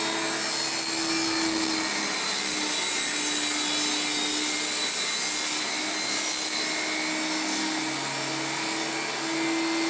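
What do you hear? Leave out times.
A machine motor running steadily and loudly, with a hum that wavers in pitch.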